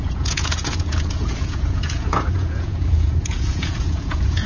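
Steady low rumble, with a quick run of clicks and rustles from handling gear about half a second in and a few single clicks later.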